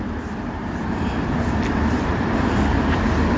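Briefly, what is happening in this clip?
Road traffic on a city street.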